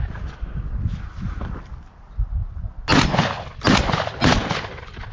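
Winchester SX4 12-gauge semi-automatic shotgun fired three times in quick succession, the last two about half a second apart, at a red-legged partridge flushing far and fast.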